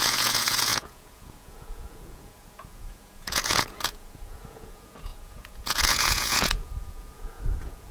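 Wire-feed welding arc crackling in three short bursts, the first and last close to a second long and the middle one shorter: tack welds being laid on a steel exhaust pipe.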